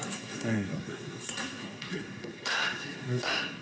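A spoon scraping and clinking against a bowl as barley rice is mixed with gangdoenjang, with a sharp click about one and a half seconds in and two louder scrapes near the end.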